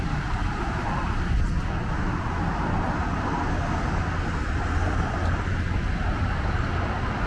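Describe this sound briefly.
Steady hum of distant road traffic, with a low rumble underneath.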